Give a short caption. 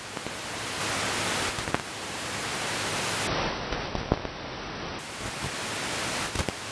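Radio static from an RTL-SDR receiver tuned to 124 MHz, with sharp crackles from lightning strikes (sferics). The hiss cuts out and comes back several times, swelling after each return.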